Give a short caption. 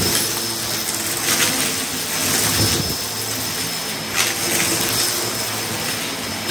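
A few sharp clicks.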